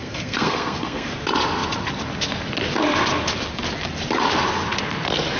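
Tennis rally: racket strikes on the ball come about once a second, five in all, with fainter ball bounces between them. Near the end a final hit ends the point and crowd applause rises.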